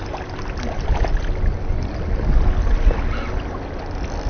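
Wind rumbling on the microphone and water washing over jetty rocks. A spinning reel ticks rapidly in the first second or so as a hooked flounder is fought, then ticks only now and then.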